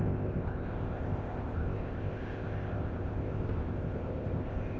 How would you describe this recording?
Recorded with a pair of DPA 4060s and a Marantz PMD661